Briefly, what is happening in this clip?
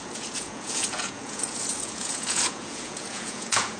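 Sharp clicks and light knocks from handling a nonstick frying pan and a plastic oil bottle.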